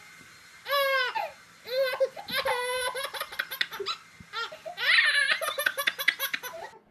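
A baby laughing in three high-pitched bouts of belly laughter.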